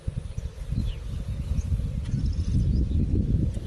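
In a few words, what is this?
wind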